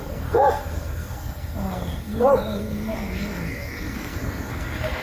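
Two short animal calls about two seconds apart, the first less than a second in, over a quiet outdoor background with a faint low hum in the middle.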